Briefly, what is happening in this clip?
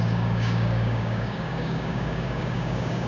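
A train at a station platform running steadily.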